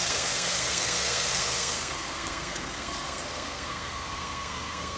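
Sliced onions frying in oil in an aluminium pot, a loud sizzle for about two seconds that then drops to a quieter steady hiss.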